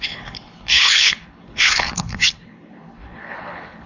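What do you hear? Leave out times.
Rope hauled in hand over hand through textured work gloves, pulling a snagged grapple: a few sharp clicks.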